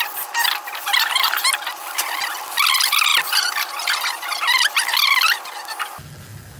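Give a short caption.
LEGO Mindstorms NXT servo motors and plastic gear trains of a ball-sorting warehouse robot running, with high-pitched whirring and squeaking.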